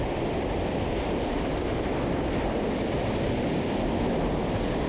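Steady rushing roar of surf breaking on a sandy beach, even in level and without any distinct separate events.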